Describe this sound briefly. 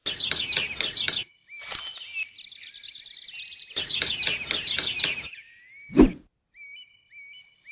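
Birds chirping in repeated bursts of rapid chattering notes, with a thin high whistle in the gaps between them.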